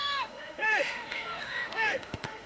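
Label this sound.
shouting voices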